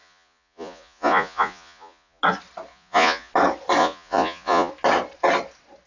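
A spatula stirring and scraping sliced onions frying in a pan, in short scraping strokes, a few at first and then about three a second from about halfway in.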